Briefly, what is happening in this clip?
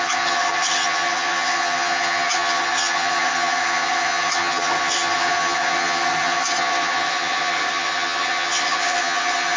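Hot-roll laminator running: a steady, even whine from its roller drive motor and gears as a solder-masked circuit board passes between the rollers, with scattered light clicks of the board and casing being handled.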